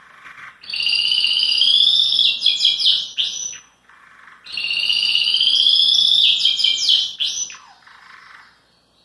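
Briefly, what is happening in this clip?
Domestic canary singing in two long bouts of rolling trills and warbled notes, with a short pause between them.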